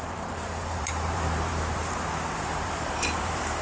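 Steady low mechanical hum with a broad background rush, easing off a little past halfway, and one faint click about a second in.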